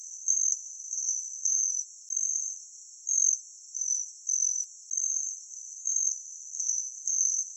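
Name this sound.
hummingbird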